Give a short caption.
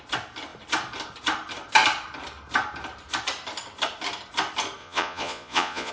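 Steel exhaust tubing being forced over a pipe expander in a hydraulic shop press.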